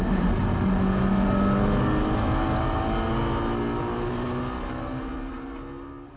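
Hartwell-tuned Hillman Imp race car's rear-mounted four-cylinder engine running hard on track, heard onboard. The engine note shifts gradually in pitch, and the sound fades out near the end.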